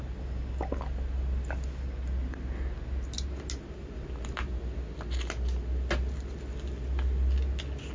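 A few swallows of milk from a glass jar, then the clear plastic film around a slice of cake being handled and peeled off. The film gives a run of sharp crinkles and crackles, loudest near the end, over a steady low hum.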